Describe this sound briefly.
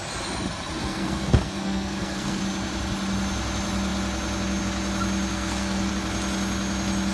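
A Bridgeport side-loading garbage truck drives up, its diesel engine growing louder and changing pitch as it comes.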